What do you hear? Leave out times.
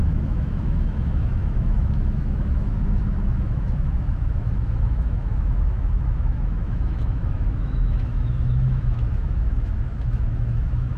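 Steady rumble of road traffic from the surrounding city streets, with a few faint bird chirps over it.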